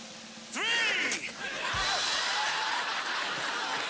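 Studio audience screaming and laughing, the crowd noise swelling about two seconds in just after a single low thud.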